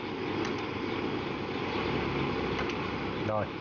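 Gas torch flame burning steadily on a cracked aluminium fan part while a stick welder's electrode is held on the crack to heat it for the weld: a steady rushing noise that eases slightly near the end.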